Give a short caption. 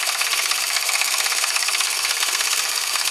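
Pneumatic impact wrench (air gun) hammering continuously and rapidly as it tightens the nut at the centre of the front wheel hub on a newly fitted drive shaft.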